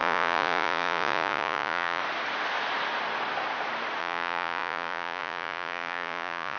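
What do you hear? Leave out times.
Steady rush of road traffic, an even noise with no distinct engine or horn, slowly growing quieter.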